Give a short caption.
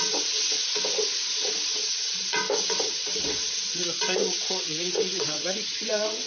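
Beef with sliced onions and green peppers sizzling in an aluminium pot, with a wooden spoon scraping and knocking against the pot as it is stirred.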